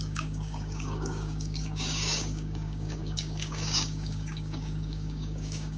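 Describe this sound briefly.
People eating chow mein noodles and momos with forks: scattered short clinks of forks on plates, chewing and slurping of noodles, over a steady low hum.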